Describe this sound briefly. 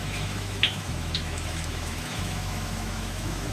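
Corn and shrimp fritters deep-frying in hot oil in a wok: a steady sizzle with a few sharp pops of spattering oil.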